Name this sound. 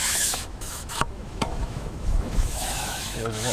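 rubbing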